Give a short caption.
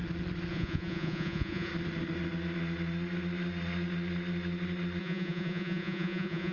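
Tricopter's three electric motors and propellers whining at a steady, fairly constant pitch, heard from a camera mounted on the aircraft. A rushing noise swells briefly a few times as it manoeuvres.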